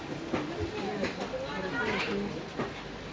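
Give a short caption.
Background voices of people talking in a busy covered market aisle, with a few sharp clicks and knocks at irregular moments.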